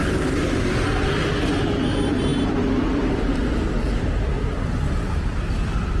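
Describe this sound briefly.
Street traffic: motor vehicles running by in a steady stream of engine and road noise.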